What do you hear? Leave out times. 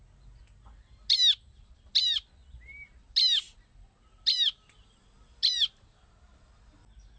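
Bar-winged prinia (ciblek) calling.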